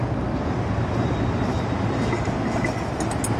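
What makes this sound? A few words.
tram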